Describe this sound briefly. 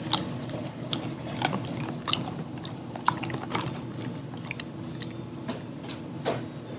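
Dog gnawing on a rawhide strip: faint, irregular clicks of teeth working the hide, with short pauses.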